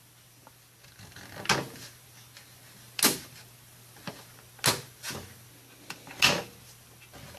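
Rotary voltage selector switch on a MIG welder being clicked from position to position by hand: five sharp detent clicks about one and a half seconds apart, over a faint low steady hum.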